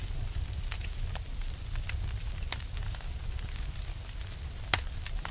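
Fire crackling: irregular sharp pops and snaps over a low, steady rumble. The loudest pop comes about four and a half seconds in.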